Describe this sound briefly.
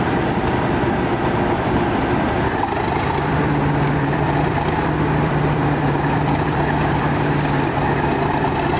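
Diesel trains running at a station, in several short scenes that change abruptly.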